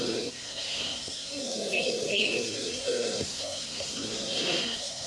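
Puppies growling in play as they wrestle, in several short rough stretches with brief gaps between them. A couple of short bird chirps about two seconds in.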